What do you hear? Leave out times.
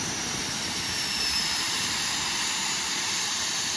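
TS-11 Iskra jet trainer's single turbojet engine running on the ground during an engine test.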